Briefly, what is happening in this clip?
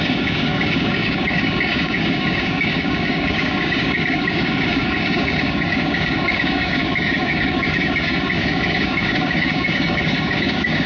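Sulzer V12 diesel engine of a CFR 060-DA (LDE2100) diesel-electric locomotive running steadily at idle, an even throb with no change in speed.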